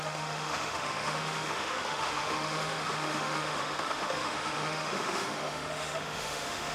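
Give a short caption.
Diesel engine of a MAN 6x6 trial truck running steadily under load as the truck crawls through a deep trench.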